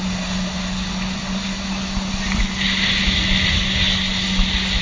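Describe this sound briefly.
Motorboat engine running steadily at speed, a constant hum.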